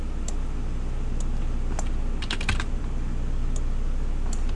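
Computer keyboard keys clicking now and then, single taps and a short run of several about halfway through, over a low steady hum.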